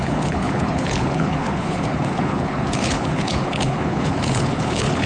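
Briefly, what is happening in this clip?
A long knife sawing down through a crumble-topped baked slab.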